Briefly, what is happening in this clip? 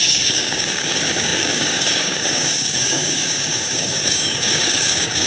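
Electroacoustic storm composition played back over a hall's loudspeakers: a dense, unbroken wash of wind and water recordings, with violin and horn sounds tossed through it and a few gliding tones.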